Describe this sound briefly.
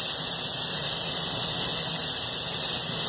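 Anest Iwata Classic Plus gravity-feed spray gun hissing steadily as compressed air atomizes paint, with a steady low rumble underneath.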